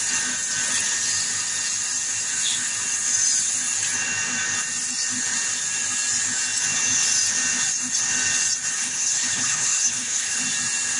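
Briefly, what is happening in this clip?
Small bench lathe running steadily with a high whine and hiss while sandpaper is pressed against the spinning awl handle.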